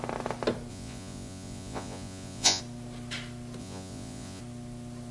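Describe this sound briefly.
Screwdriver working the mounting screws of an interior door handle.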